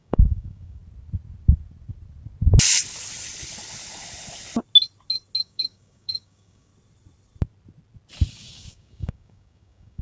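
A few light knocks, then a hiss lasting about two seconds, followed by five quick high beeps from an induction hob's touch controls. A second short hiss comes near the end.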